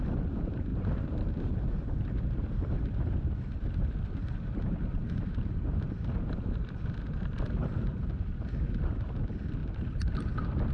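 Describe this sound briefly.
Steady, heavy wind rumble buffeting the microphone, with a few faint sharp ticks.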